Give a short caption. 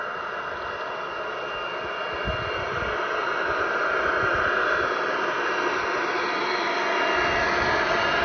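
G scale model train with two GE Dash 9 diesel locomotives passing close by: a steady rushing running sound that grows louder as the locomotives approach.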